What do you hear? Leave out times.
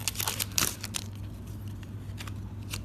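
Foil Pokémon card booster pack crinkling and crackling as it is handled and opened.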